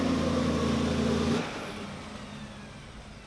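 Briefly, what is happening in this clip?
Semi truck's diesel engine running hard under load as it drags a weight-transfer pulling sled.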